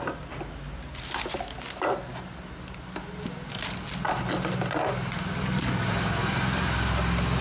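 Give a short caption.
Handling noise: rubber hoses being moved and a wooden box being turned over.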